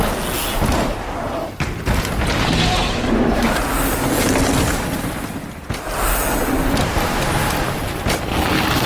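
Mountain bikes riding fast down a loose gravel trail: tyre noise over the dirt and wind rush, with a few short thuds.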